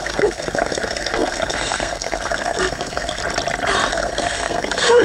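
Water running steadily, with a few short dripping plinks, the loudest about four and a half seconds in.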